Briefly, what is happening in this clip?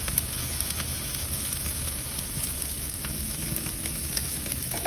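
Ribeye steaks sizzling on a charcoal grill grate over hot coals, with crackles and a few clicks and scrapes of metal tongs turning the meat.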